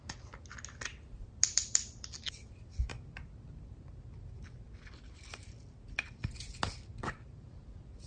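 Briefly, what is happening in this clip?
Small plastic containers handled up close, their lids twisted and pulled off.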